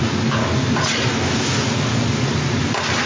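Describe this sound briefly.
Commercial kitchen noise: a steady machine hum, with frequent irregular scrapes and knocks of utensils on pans and trays, as in stirring food in bulk.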